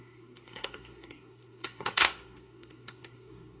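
Light clicks and taps of a pink desktop calculator being picked up, set on the desk and keyed, with a louder pair of knocks about two seconds in, over a low steady hum.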